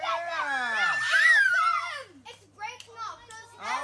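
Excited shouting from several high-pitched voices, with long rising and falling cries in the first half and shorter broken calls after, over a faint steady low hum.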